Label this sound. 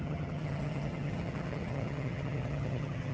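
tractor engine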